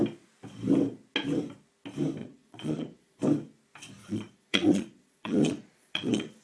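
Knobbed wooden pricking rolling pin rolled back and forth over thin, floured flatbread dough on a wooden board: a rhythmic rubbing rumble, about three strokes every two seconds, as the dough is pricked before baking.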